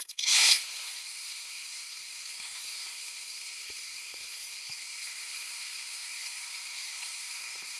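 Embroidery machine stitching, a steady high-pitched mechanical whir that cuts off suddenly near the end.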